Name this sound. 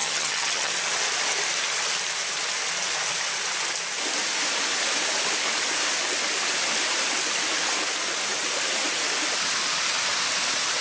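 stream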